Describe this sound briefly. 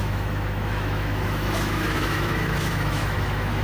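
Steady low electric hum of a laser cutting machine's running equipment, a mains-driven motor such as its exhaust fan or pump.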